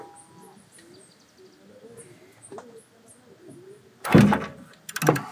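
Socket ratchet on two extensions clicking in short runs as it backs out a heat-shield bolt: a loud rasp of clicks a little after four seconds in, then a quicker string of sharp clicks about a second later.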